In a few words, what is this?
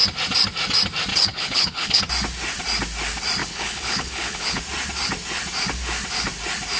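steam engine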